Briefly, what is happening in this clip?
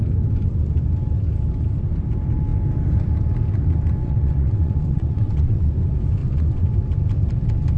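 Cabin noise of a Boeing 787-9 airliner landing and rolling out on the runway: a steady low rumble throughout.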